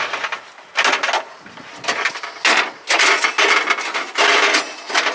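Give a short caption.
Camp cooking gear being handled and set out: an irregular run of clinks, knocks and rustling scrapes, some loud, with no steady tone.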